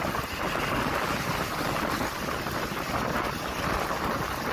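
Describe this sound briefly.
Wind buffeting the microphone on a moving vehicle, over steady engine and road noise from traffic.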